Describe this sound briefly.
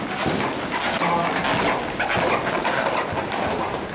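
A horse moving loose on the soft dirt of an indoor arena, with soft vocal sounds from the handler.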